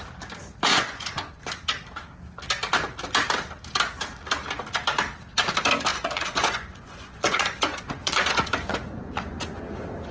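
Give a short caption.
Hard pieces of a broken-up TV clattering, knocking and scraping as they are handled and struck.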